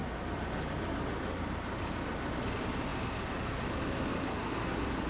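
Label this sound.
truck engine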